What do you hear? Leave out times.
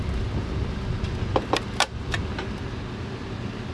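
Metal dalgona tools, a flat steel press and a cutter mould, clicking and tapping sharply on the slab as the melted sugar candy is pressed flat and stamped.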